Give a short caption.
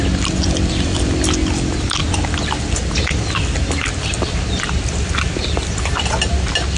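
Spoons clinking irregularly against bowls and plates during a meal, with faint chewing, over a steady low background rumble.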